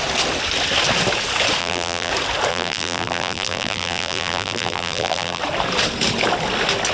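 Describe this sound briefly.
Elephants splashing and wallowing in a shallow waterhole: a steady wash of water sloshing, broken by many small splashes and drips.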